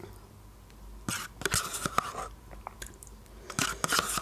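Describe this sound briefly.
Mouth sounds of eating yogurt, with a metal spoon clicking and scraping inside a plastic yogurt cup as the cup is scraped out.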